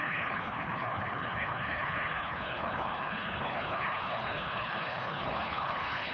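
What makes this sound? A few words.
jet airliner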